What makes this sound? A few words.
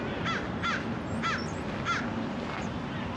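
bird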